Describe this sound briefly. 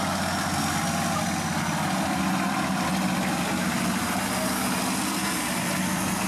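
Nissan Patrol 4x4 engine running under load as it crawls through mud.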